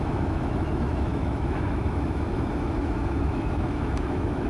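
Freight train of autorack cars rolling away along the track, a steady rumble with one faint click near the end.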